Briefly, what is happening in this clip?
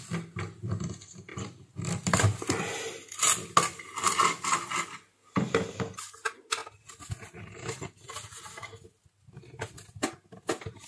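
Screwdriver scraping and grinding in the corroded, stuck screws of a plastic steam iron housing, with clicks and knocks of the plastic shell being handled.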